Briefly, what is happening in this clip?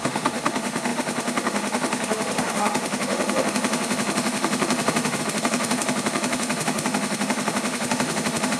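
Small homemade spark-ignition model engine with an articulated connecting rod and a finned air-cooled cylinder, running on propane: a rapid, even train of sharp firing pops that holds steady throughout.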